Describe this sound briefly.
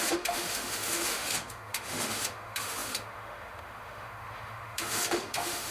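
Car power-window motors driving a snow thrower's discharge chute, whirring in a string of short runs as the control switches are flipped on and off, with switch clicks.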